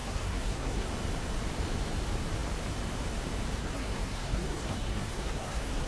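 Steady hiss of background noise, even and unbroken, with a faint thin high tone beneath it.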